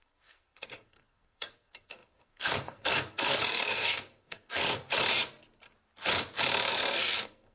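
Ratcheting wrench clicking in quick runs as a nut is turned down on a bolt: a few faint clicks at first, then several loud bursts of rapid clicking from about two and a half seconds in, with short pauses between strokes.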